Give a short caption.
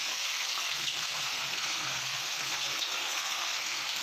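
Heavy rain mixed with hail pelting a brick courtyard and a corrugated roof: a steady, dense hiss with a few sharper ticks from hailstones.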